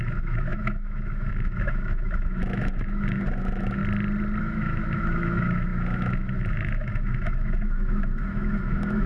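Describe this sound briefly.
Vintage Vespa scooter's two-stroke engine running hard offroad, its pitch rising and falling over and over as the throttle is worked, with occasional knocks and rattles from the scooter hitting bumps.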